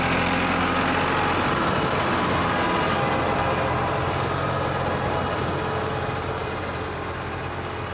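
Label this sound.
tractor engine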